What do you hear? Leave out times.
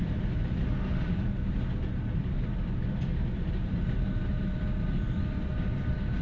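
ABe 4/12 'Saphir' electric railcar on the move.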